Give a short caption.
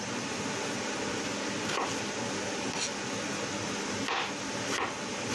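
Kitchen knife chopping raw potato on a plastic cutting board.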